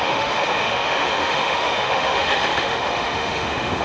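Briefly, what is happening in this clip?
Class 47 diesel locomotive 47828 approaching and passing at speed.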